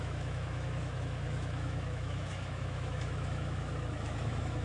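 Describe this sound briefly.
John Deere 5105 tractor's three-cylinder diesel engine running steadily under load as it pulls a mouldboard plough through stony soil, with a few faint sharp clicks.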